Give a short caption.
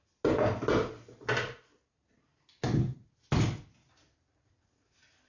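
Corded electric brad nailer firing brads into a wooden beehive frame on a wooden board: about six sharp knocks at irregular intervals, with silent gaps between.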